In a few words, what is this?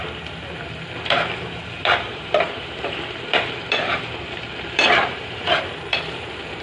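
frying pan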